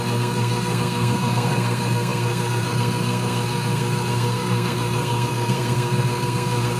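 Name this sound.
kitten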